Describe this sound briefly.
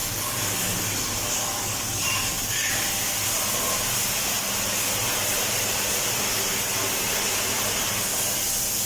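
Steady hiss of water spraying in a fine mist while a washroom is washed down after a sandstorm.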